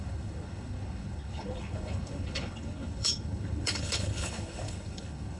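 A metal spoon clinks sharply once against a stainless-steel spice box about three seconds in, followed by a couple of lighter ticks, over a low, steady background noise.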